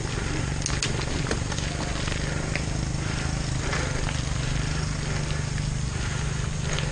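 Riding noise from a mountain bike on a rough gravel road, heard from a camera mounted on the rider: a steady rush of tyre roll and wind buffeting. A couple of sharp clicks come about a second in.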